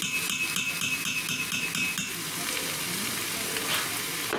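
A spoon is tapped about ten times in quick succession, roughly four taps a second, against the stainless-steel inner pot of an Instant Pot to knock off the beef bouillon paste, and the pot rings with each tap. There is one more knock near the end, and beef sizzles steadily as it browns in the pot.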